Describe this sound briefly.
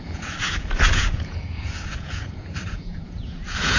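Close rustling and scuffing handling noises in a small boat.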